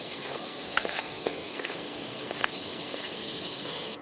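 A steady, high-pitched chorus of insects, with a few faint footsteps on the paved road.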